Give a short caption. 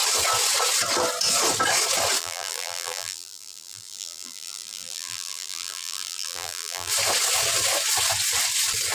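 Onion and spice masala frying in oil in a metal kadai, stirred and scraped with a metal spatula.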